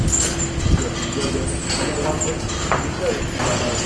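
Cattle shuffling in a barn, with scattered knocks of hooves on the concrete floor.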